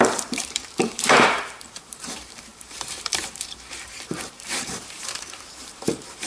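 Gloved fingers picking at and peeling back crinkly yellow insulating tape wrapped around a component on a circuit board: scattered crackles, tearing and small clicks, the loudest burst about a second in.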